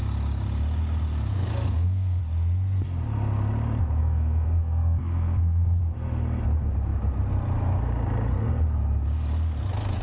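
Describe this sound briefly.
Benelli TRK 502X's parallel-twin engine running while the motorcycle is ridden, heard from on board.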